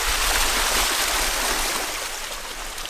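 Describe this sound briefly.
Truck driving through deep mud.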